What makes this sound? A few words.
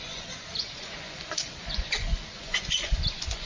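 monkey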